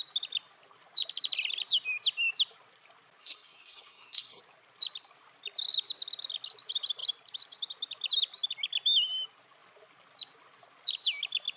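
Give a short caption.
European robin singing.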